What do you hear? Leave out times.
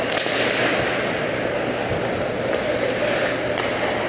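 Ice hockey play: skates scraping the ice and sticks and puck clacking, under a steady rink noise.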